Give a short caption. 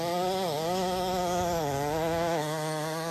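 Two-stroke chainsaw cutting into a cottonwood trunk, running at high revs with its pitch wavering up and down as the chain loads in the cut.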